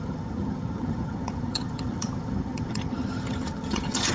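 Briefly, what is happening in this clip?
Steady low electrical hum with a faint pulsing undertone.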